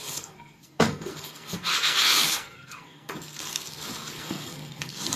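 Clear plastic wrapping crinkling and rustling against the cardboard of a shipping box as a packaged dholak is handled. There is a sharp knock about a second in and another near the end.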